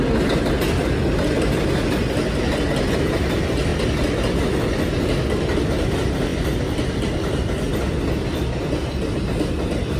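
New York City Subway 4 train cars rolling along elevated track, wheels clattering over the rail joints in steady, repeated clicks. A motor whine rises in pitch at the start.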